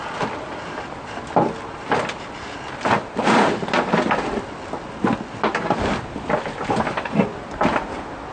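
Bare hands rummaging and sifting through loose compost and potato roots in a wheelbarrow, making irregular rustling and scraping sounds, with one sharper sound a little under one and a half seconds in.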